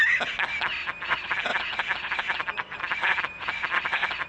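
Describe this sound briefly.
A film's soundtrack slowed and scrubbed in a time-stretching app.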